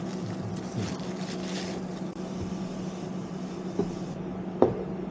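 Rustling and crackling as freshly rinsed sprouts are tipped from a bag into a pan and turned. Then a utensil knocks twice against the pan, about four and five seconds in, the second knock the louder. A steady low hum runs underneath.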